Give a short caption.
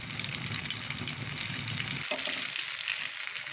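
Triangular dough pastries deep-frying in oil in a pot, the oil sizzling with fine crackles and pops.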